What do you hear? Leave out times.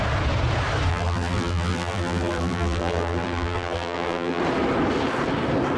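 Jet noise from a MiG-29 fighter's twin Klimov RD-33 turbofan engines as it flies a low pass and climbs away: a steady, loud roar.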